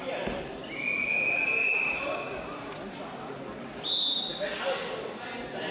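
Referee's whistle in a wrestling hall: one long steady blast of about a second, then a shorter, higher whistle near the end, over hall chatter. It comes as a pin on the mat breaks up and the wrestlers stand.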